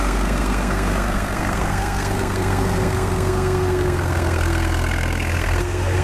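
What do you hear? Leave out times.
Mini tractor's engine idling steadily, a low rumble under a droning tone that sags and rises again.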